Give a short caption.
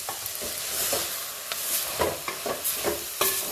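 A wooden spatula stirs and scrapes cooked gram, fried onions and grated dry coconut around an aluminium pot in irregular strokes, over a steady sizzle of frying.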